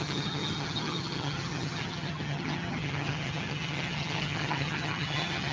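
Steady, loud motorbike traffic on a wet, partly flooded street, with engines running and tyres on water.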